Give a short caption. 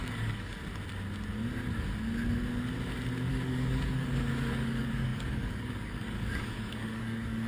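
Ski-Doo Renegade 1200 snowmobile's four-stroke triple engine running under way, its pitch rising and falling with the throttle.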